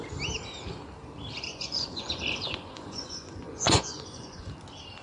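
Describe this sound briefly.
Small birds chirping and singing.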